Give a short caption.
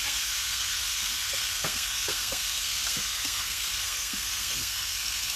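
Chopped onions, bell peppers and carrots sizzling as they brown in a cast-iron skillet, stirred with a wooden spoon that knocks against the pan a few times.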